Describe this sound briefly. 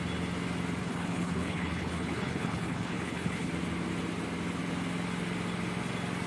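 An engine running steadily at idle.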